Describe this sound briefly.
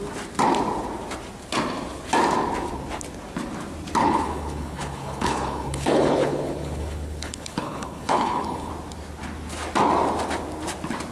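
Tennis balls struck by racquets and bouncing on an indoor court during a backhand slice rally.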